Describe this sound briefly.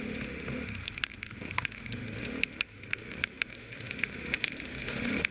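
Off-road race dirt bike engine revving up and down as the throttle is worked, with frequent clatter and knocks throughout.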